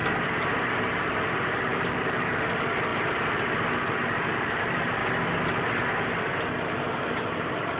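Tractor engine running steadily as it pulls a disc plough.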